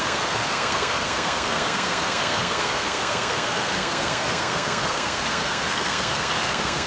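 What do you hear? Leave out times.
Mountain brook swollen with snowmelt, rushing steadily over rocks in white water.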